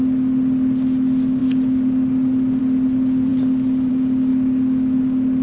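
A steady low hum at a single pitch, unchanging, with a couple of faint ticks.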